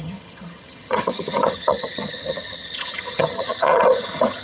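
Scattered knocks and bumps from a man moving about and working in a small boat's hull at the water's edge, with a louder splash about four seconds in. Insects buzz faintly and steadily behind.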